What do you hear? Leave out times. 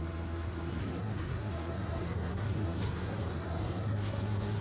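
Steady low rumble of a freight train with diesel locomotives rolling past, slowly growing louder.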